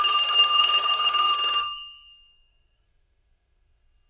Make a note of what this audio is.
Phone Ringing #1
noise, phone, ring, ringing